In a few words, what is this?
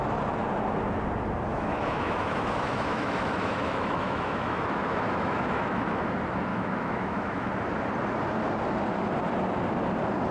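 traffic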